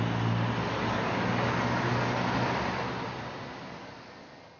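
Road traffic: a motor vehicle's engine hums steadily over tyre and road noise, then fades away to silence near the end.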